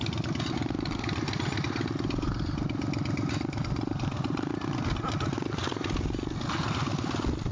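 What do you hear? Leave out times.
SSR pit bike's small single-cylinder four-stroke engine running under throttle as it is ridden, heard close up from the rider's helmet.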